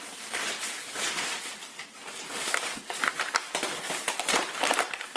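Plastic shopping bag and the flour bag inside it rustling and crinkling as they are handled, a dense run of irregular crackles.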